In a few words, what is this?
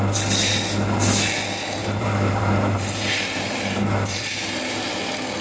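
wood lathe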